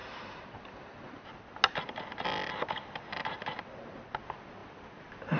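Soft rustling and crinkling of folded paper as hands open and turn the pleats of a paper Christmas tree threaded on a toothpick, with scattered small clicks, busiest about halfway through.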